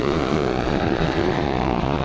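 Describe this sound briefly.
Large airplane flying past.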